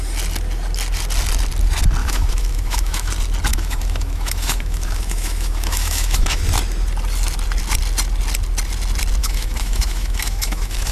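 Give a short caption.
Plastic bags rustling and crinkling, with many scattered small clicks and knocks over a low steady rumble.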